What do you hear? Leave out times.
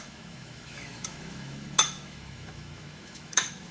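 A few sharp clicks and taps of hands and a fork against ceramic bowls and plates while a chicken nugget is dredged in flour, egg and breadcrumbs.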